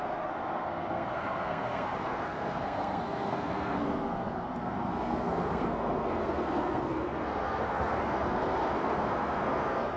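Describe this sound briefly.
Heavy lorries and cars passing on a dual carriageway: a continuous rush of tyre and engine noise that swells and fades as each vehicle goes by.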